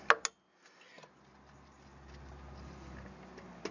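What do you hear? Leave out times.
Hand tools working the water pump pulley bolts of a Vauxhall Corsa 1.2 16v: scattered metallic clicks and clinks of a ratchet and socket against the pulley and bolts.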